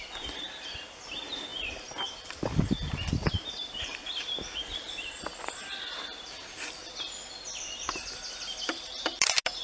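Woodland birds singing, many short chirping calls overlapping throughout. Footsteps rustle on dry leaf litter about two and a half seconds in, and a sharp noise with a momentary cut-out in the sound comes near the end.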